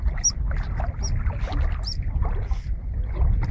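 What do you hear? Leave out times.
Golden retriever wading and splashing through shallow water in irregular sloshes, over a steady low rumble of wind on the microphone.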